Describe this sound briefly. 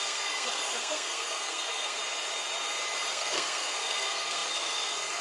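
Electric hand mixer running steadily, its beaters whisking egg yolks in a ceramic bowl.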